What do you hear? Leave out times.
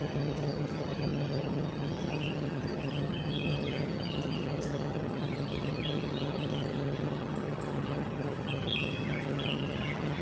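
A car driving on an open road, its tyre and road noise steady throughout.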